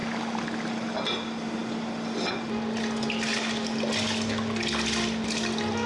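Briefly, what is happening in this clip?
Wet rice being tipped from a plastic bowl into a large pot on the stove.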